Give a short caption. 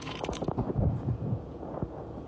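Knocks, clicks and rubbing from a phone being handled and repositioned close to its microphone.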